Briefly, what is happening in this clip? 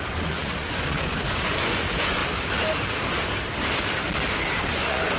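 Freight train of autorack cars rolling past: a steady rumble and clatter of steel wheels on the rails.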